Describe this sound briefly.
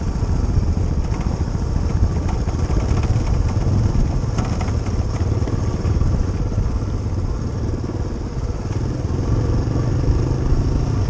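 Suzuki DR350SE's single-cylinder four-stroke engine running as the bike rides along a gravel dirt track, its note rising and falling with the throttle.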